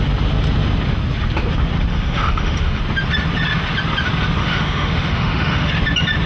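Steady low engine and road rumble of a vehicle, heard from inside the cab as it drives. Scattered short high chirps come in from about two and a half seconds in.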